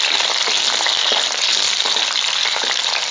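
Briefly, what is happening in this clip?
Hot oil sizzling and crackling as green chillies, curry leaves and garlic fry in a pot, with a wooden spatula stirring.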